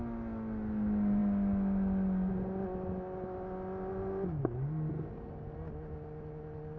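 BMW S 1000 XR's inline-four engine through a Cobra slip-on exhaust with no dB killer, under way with the revs slowly falling and then holding. About four and a half seconds in, the pitch dips sharply with a click and partly recovers, like a gear change. After that it runs steadily at lower revs, a little quieter.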